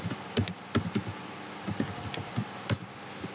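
Typing on a computer keyboard: irregular key clicks in quick runs, with a single sharper keystroke about three seconds in, over a faint steady hiss.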